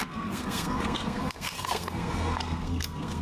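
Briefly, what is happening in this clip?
Paper sleeve and plastic bag around a set of new motorcycle clutch plates being torn open and crinkled by hand, many small crackles.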